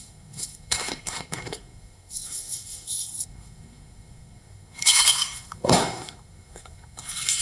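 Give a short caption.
Small plastic containers of slime add-ins handled and opened close up: rustling, scraping and sharp plastic clicks of lids and seals.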